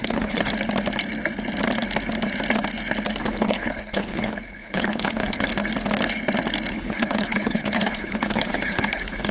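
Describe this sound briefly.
Steady rushing and rattling noise on a bike-mounted action camera riding a dirt four-cross track.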